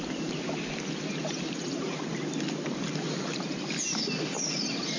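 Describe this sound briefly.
Water lapping against a plastic fishing kayak's hull.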